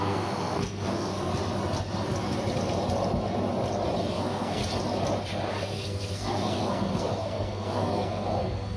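Numatic Hetty cylinder vacuum cleaner running, its motor humming steadily under the rush of air sucked through the crevice tool on carpeted stairs, with scattered short clicks and knocks. The rushing changes briefly a little past halfway as the nozzle comes off the carpet.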